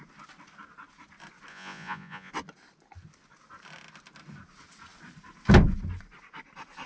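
A dog panting quickly and steadily, with one brief loud bump about five and a half seconds in.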